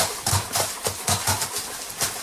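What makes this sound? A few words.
hand patting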